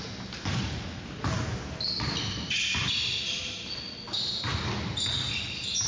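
A basketball bouncing repeatedly on a gym floor during play, with short high sneaker squeaks on the court.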